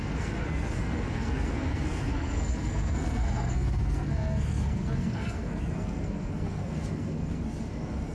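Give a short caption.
Road traffic on a busy town street.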